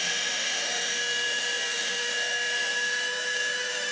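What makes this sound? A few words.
hand mixer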